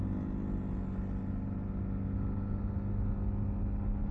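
Yamaha MT-15 motorcycle engine running at a steady pitch while riding, with no rise or fall in revs.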